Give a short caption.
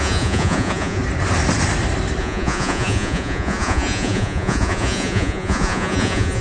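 Double-stack intermodal well cars rolling past close by.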